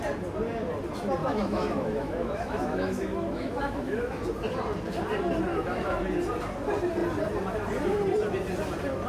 Snack Bar Animé Conversations-Vaisselle-Chaises_St Denis 10H